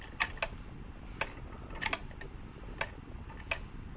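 Hipp toggle on a pendulum clicking lightly as its tip rides over the peaks of the notched brass dog with each swing: sharp little ticks, about two or three a second, unevenly spaced and some in close pairs. With the pendulum swinging well, the toggle is clearing the dog without being caught, so the drive switch is not being pushed.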